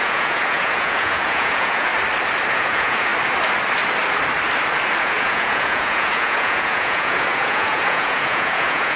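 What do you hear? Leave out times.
Sustained applause from a large concert-hall audience, dense and steady.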